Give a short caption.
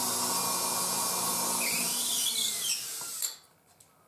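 Cordless drill running steadily as it bores a hole into a wooden block.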